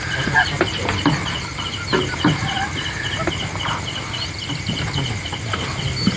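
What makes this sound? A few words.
chicken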